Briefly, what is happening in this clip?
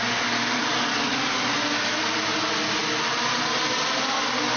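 Two small quadrotors flying, their propellers buzzing together in a layered whine whose several pitches keep wavering up and down as the motors change speed.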